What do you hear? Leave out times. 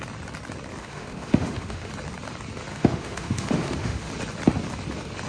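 Live Laugh Love consumer fountain firework burning: a dense hissing spray shot through with crackle and sharper pops.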